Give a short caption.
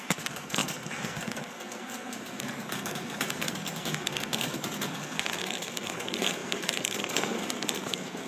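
Loaded shopping cart rolling across a concrete floor.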